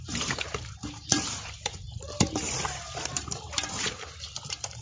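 Scored crucian carp being mixed by hand in an oily soy-sauce marinade in a metal bowl: wet squishing and sliding of the fish, with a few sharp knocks against the bowl.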